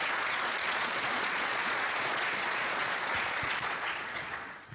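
Audience applauding, the clapping dying away over the last second or so.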